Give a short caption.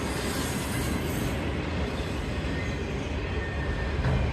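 Freight train of autorack cars passing close by: a steady rush and rumble of steel wheels on rail.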